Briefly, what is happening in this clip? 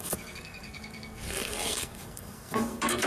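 Rustling, scraping and crinkling of cardboard boxes and paper packing material being handled.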